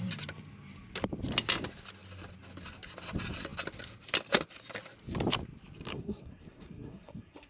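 Battery tray being worked into place in a car's engine bay: a series of irregular knocks, clicks and scrapes as it is pushed and seated.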